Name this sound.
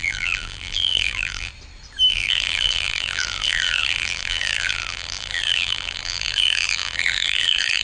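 birds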